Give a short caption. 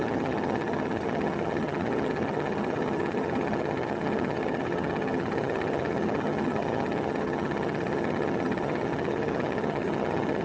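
A film projector running: a steady mechanical whirr with a constant hum, unchanged through the whole stretch.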